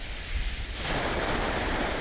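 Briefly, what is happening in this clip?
Sea water splashing and washing in the shallows.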